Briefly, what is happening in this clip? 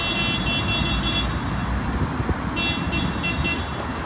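Wind buffeting the microphone, with three bursts of high-pitched warbling tones.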